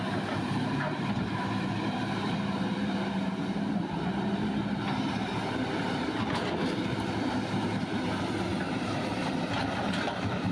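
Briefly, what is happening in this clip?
Hitachi hydraulic excavator's diesel engine running steadily under load while it digs and loads soil, with a few short knocks.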